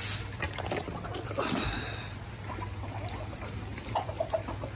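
Chickens scratching and pecking at scattered turkey scraps in wet leaf litter, with a louder rustle about two seconds in and a few soft clucks near the end.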